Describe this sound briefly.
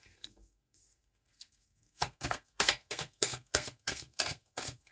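Cards being laid down one after another on a tabletop.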